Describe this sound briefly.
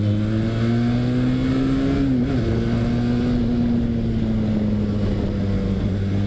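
Benelli TRK 502's 500cc parallel-twin engine on its stock exhaust, under way.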